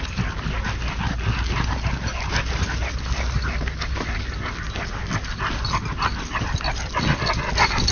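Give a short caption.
Footsteps crunching on a dry dirt forest trail, with dogs walking alongside and panting, over a steady low rumble.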